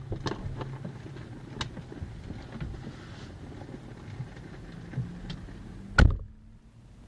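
Vehicle engine idling with a steady low hum, with a few small clicks and knocks. A car door is shut once about six seconds in, the loudest sound, after which the cabin goes quieter.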